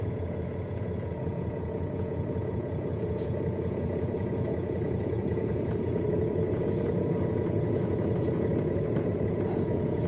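Nova Bus LFS Hybrid transit bus heard from on board: a steady engine and drivetrain hum with a faint whine, slowly getting louder, then a rising whine near the end as the bus pulls away from the stop.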